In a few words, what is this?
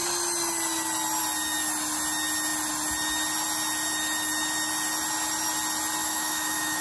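drill press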